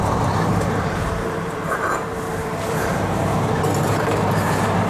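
Bosch fan oven running open with a steady hum while metal muffin trays are slid onto its wire racks. Light metal scrapes and clinks come about two seconds in and again around four seconds.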